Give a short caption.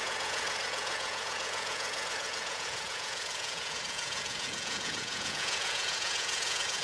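International Harvester BTD20 crawler tractor's Rolls-Royce diesel engine running steadily at idle.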